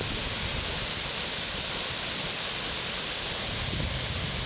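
River whitewater rapids rushing steadily, an even, continuous noise of churning water.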